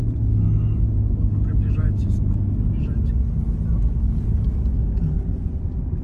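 Steady low drone of a car's engine and tyre noise heard from inside the cabin while driving along a road.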